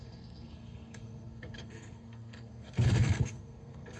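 Pit bike's small single-cylinder engine being started: about three seconds in it catches for roughly half a second with a short burst of firing, then dies away. A start attempt on an engine that won't keep running after rusty fuel was cleared from its line.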